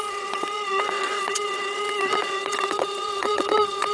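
Minelab metal detector's threshold hum: a steady buzzing tone holding one pitch, with a scatter of sharp clicks in the second half.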